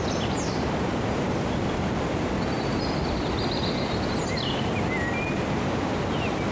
Fermignano PU, Italia - Sosta nel sentiero
Ho usato uno Zoom H2n con il filtro antivento nuovo di pacca.